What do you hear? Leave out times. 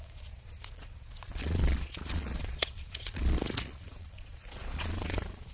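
Tits tapping and cracking seeds at a bird feeder: scattered sharp pecks and crunches.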